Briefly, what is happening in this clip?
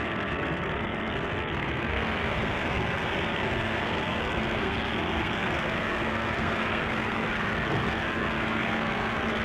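Corn-drying plant machinery running: a loud, steady rushing noise with a constant low hum underneath.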